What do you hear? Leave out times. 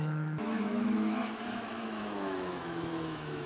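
Fiat 127 race cars' small four-cylinder engines driven hard, the note climbing with revs and dropping at each gear change, in a few clips cut together.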